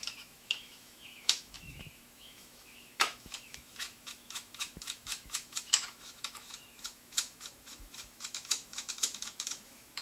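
Open-end wrenches clicking and ticking against the threaded clutch cable adjuster and its lock nuts on a Harley-Davidson Sportster as they are loosened: a run of quick, irregular light metallic clicks, thickest in the middle.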